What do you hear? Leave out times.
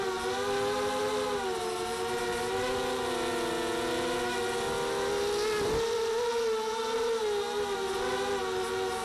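230 mm FPV racing mini quadcopter in flight: the high whine of its brushless motors and propellers, the pitch rising and falling with the throttle.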